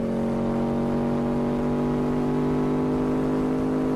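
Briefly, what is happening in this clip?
Aprilia V4 motorcycle engine pulling steadily at cruising revs.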